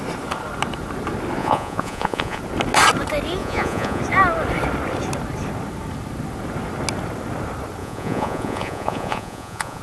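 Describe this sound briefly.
Wind rushing over a hand-held action camera's microphone in flight under a tandem paraglider, with scrapes and knocks from the camera and its mount being handled.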